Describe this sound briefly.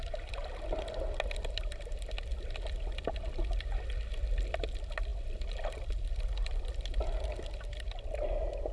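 Muffled water sound heard underwater by the camera.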